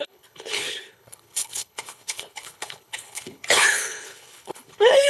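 Pit bull chomping ramen noodles off a fork, a rapid, irregular run of wet smacking clicks from her jaws. Two short vocal sounds break in, about four and five seconds in.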